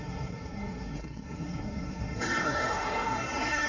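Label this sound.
diesel locomotive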